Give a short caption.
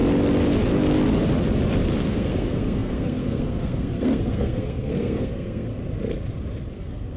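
KTM off-road motorcycle engine revving up and easing off as the rider accelerates and shifts through the gears, heard from the rider's seat.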